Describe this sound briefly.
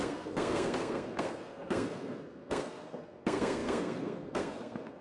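Heavy Legend 16 firework cake firing its shots in a quick, irregular string.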